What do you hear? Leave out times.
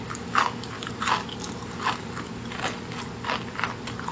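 Chewing kohakutou (crystal jelly candy): many irregular crisp crunches of the sugar crust with wet mouth sounds.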